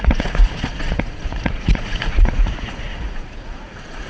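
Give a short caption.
Water rushing and splashing along a Club 420 sailing dinghy's hull, with wind on the microphone, broken by sharp knocks as the jib sail and its lines are handled.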